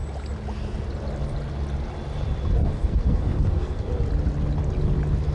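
Wind buffeting an outdoor microphone: an uneven low rumble, with a stronger gust about halfway through.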